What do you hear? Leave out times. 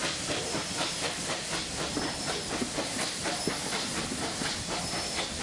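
Steam train running, heard from beside the carriages: steady steam hiss over the clatter of the coach wheels on the rails.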